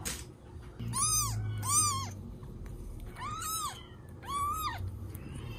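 Very young bottle-fed kitten mewing: four high-pitched cries, each rising then falling in pitch.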